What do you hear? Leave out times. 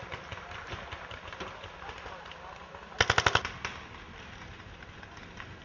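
Paintball markers firing in faint, rapid volleys.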